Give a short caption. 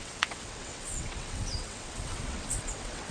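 A small bird's short, high chirps, about ten of them, over faint outdoor background noise.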